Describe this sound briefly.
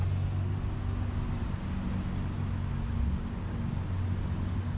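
Street traffic.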